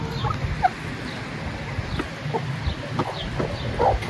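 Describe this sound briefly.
Domestic hens clucking while they feed on scattered grain: many short, low, separate calls from several birds, with a few small high peeps.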